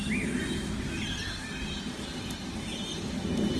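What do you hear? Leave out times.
Auto Chair Olympian four-way electric wheelchair hoist running steadily as it carries a power chair out of the cargo area. Birds chirp now and then over it.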